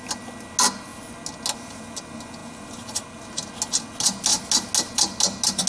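Small metal clicks as a wire's ring terminal is fitted onto a circuit breaker's threaded stud and a nut is threaded on: a sharp click about half a second in, then a quick, irregular run of clicks in the last two seconds or so.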